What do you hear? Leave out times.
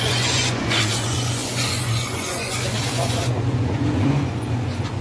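Aerosol cleaner spray can hissing in long bursts as a carbon-fouled EGR part is sprayed clean, with two brief breaks.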